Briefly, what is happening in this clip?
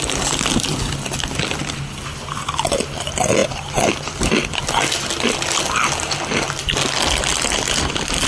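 Fritos BBQ Twists corn snacks being bitten and chewed close to the microphone: a run of irregular crisp crunches.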